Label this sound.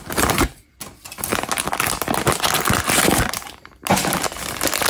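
foil bag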